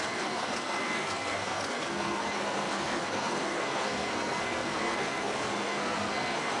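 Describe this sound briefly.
Loud, steady machinery din of a tanker's engine room, a dense hiss with a thin high whistle.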